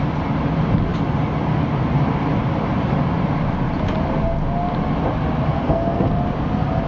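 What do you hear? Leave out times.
Electric local train running, heard inside the passenger car.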